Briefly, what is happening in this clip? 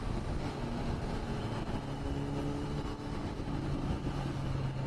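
Triumph Trident 660 three-cylinder engine running on the move, heard from the rider's seat with wind noise.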